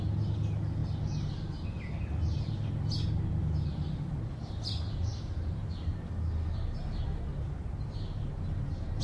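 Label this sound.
birds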